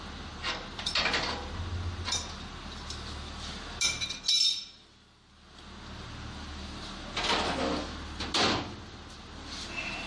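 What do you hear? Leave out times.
Scattered metallic clicks, clinks and knocks of a screwdriver and sheet-metal parts being handled on a wall-mounted gas water heater during repair.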